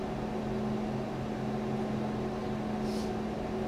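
Room tone: a steady hum with several held low tones over a faint hiss, with a brief soft high hiss about three seconds in.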